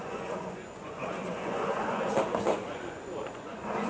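Indistinct chatter of people standing around the pitch, with two sharp knocks in quick succession just past halfway.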